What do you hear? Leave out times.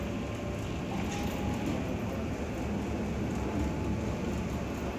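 Electric tram running along its tracks, heard from inside the car: a steady rumble with a motor whine that glides up and down in pitch as it speeds up and slows, and a few sharp clicks from the rails.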